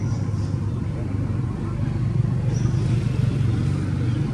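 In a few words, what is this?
vehicle engine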